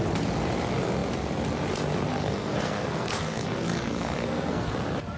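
Motorcycle engines running amid a loud, dense street din with voices, cutting off sharply about five seconds in.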